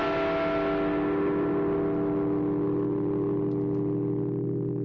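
Large church bells in the bell chamber, struck by hand from a lever keyboard. A last stroke lands right at the start, then the bells ring on undamped: the bright upper tones die away over about three seconds while the deep hum holds steady.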